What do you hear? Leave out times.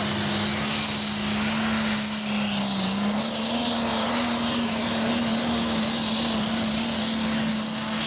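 Competition pulling tractor under full power.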